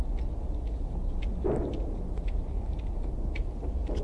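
Outdoor background on a handheld microphone: a steady low rumble with a few faint scattered clicks and one soft rustle about halfway through.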